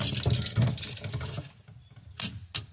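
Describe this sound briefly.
Flathead screwdriver turning and scraping on a GFI receptacle's terminal screws as they are checked for tightness: a run of small clicks and scrapes.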